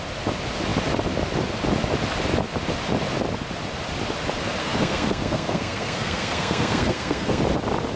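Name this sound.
dam spillway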